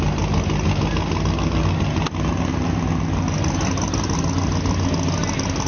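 Car engine idling steadily with a deep, even note, with one brief break about two seconds in.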